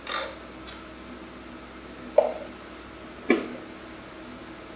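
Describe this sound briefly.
Irregular clicks and short plastic clatters of two Radiolink AT9 radio-control transmitters being handled: sticks and switches worked and the units turned over.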